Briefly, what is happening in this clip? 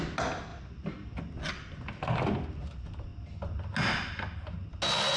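Scattered clicks and knocks of hands and tools working loose vacuum lines and cables around a car engine.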